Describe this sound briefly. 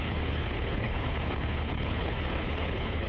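Cessna 152's four-cylinder Lycoming engine and propeller heard from inside the cabin in flight, a loud steady drone.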